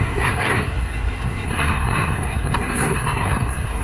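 Hand-thrown cast net worked from a small wooden boat: a few short splashes and knocks in the first second as the net goes out, then faint scattered ticks and a steady hiss while it is hauled back in.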